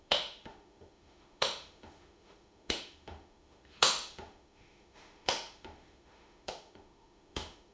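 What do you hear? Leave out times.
An adult clapping his hands.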